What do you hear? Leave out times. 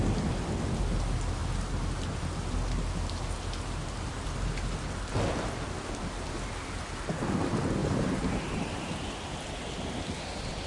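Thunderstorm: steady heavy rain with rolling thunder.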